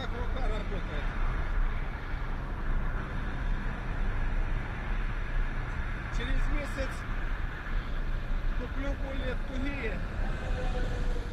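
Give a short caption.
Steady wind rumble on the microphone of a camera carried at a brisk walk, with a few sharp clicks and brief snatches of voice.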